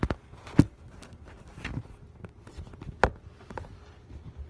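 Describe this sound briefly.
A few separate knocks and clicks of the phone being handled and moved.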